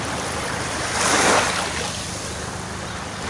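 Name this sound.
ocean waves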